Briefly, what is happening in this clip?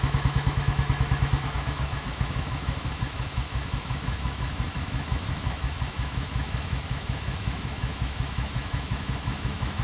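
Royal Enfield Bullet single-cylinder engine running with a steady low thump.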